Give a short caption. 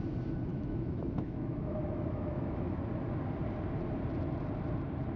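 Steady cabin noise inside a Boeing 737 in flight: an even, deep rush of jet engines and airflow, with no breaks.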